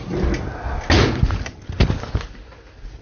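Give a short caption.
A pizza pan and oven door being handled in a kitchen.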